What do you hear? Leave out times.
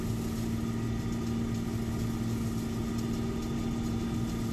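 Combine harvester running steadily under load, a constant low mechanical drone with a steady hum.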